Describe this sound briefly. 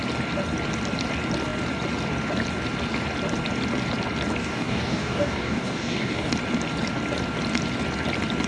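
GE dishwasher running mid-cycle: steady spraying and sloshing of water inside the tub, with small droplet ticks and a faint steady high tone.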